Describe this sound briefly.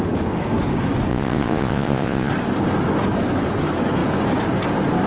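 Tram running along its rails, heard from inside the car: a steady rumble of wheels on track.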